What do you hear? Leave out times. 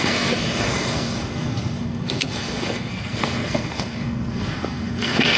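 An angler handling a fishing rod and reel while casting and retrieving: clothing rustling against the chest-mounted camera.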